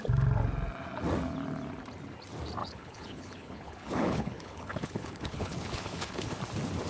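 A buffalo gives a short, deep bellow about half a second in, and a second rasping call or snort follows near the middle. Water sloshes as a water buffalo wades through a weedy pond.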